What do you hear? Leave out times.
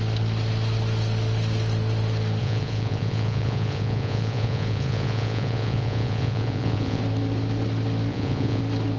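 Motorboat engine running with a steady hum.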